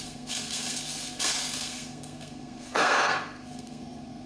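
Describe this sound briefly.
A small child's voice in short calls.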